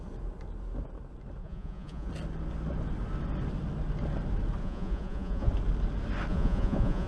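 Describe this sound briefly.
Land Rover's engine running and its tyres on wet road, heard from inside the cabin while driving, with a steady low hum that rises and falls with the driving.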